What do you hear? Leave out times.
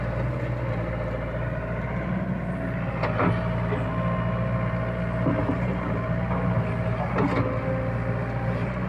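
SDLG crawler excavator's diesel engine running steadily under load as the boom and bucket work in deep mud, with a few short sharp knocks now and then.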